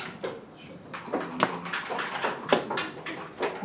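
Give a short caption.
A run of sharp clicks and clacks from backgammon checkers being picked up and set down on the board, with the tap of the game clock being pressed.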